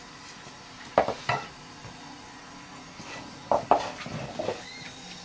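Kitchen utensils and dishes clinking and knocking in short handling sounds, a pair about a second in and a cluster about three and a half seconds in.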